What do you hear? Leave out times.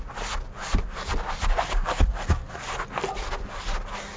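Hands rubbing and pressing a sheet of sound-absorbing foam against a fiberglass ceiling to stick it onto double-sided tape.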